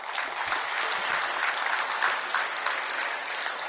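Audience applauding: many hands clapping in a dense patter that starts at once and begins to fade near the end.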